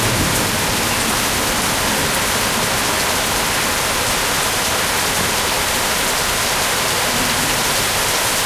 rain thunder rumbling
rain, rumbling, thunder